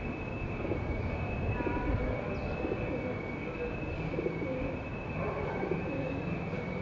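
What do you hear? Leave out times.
Pigeons cooing in a street's background hum.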